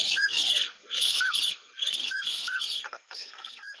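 Northern pintail ducks calling: short whistled notes repeat about once a second over raspy, higher-pitched calls, fading out near the end.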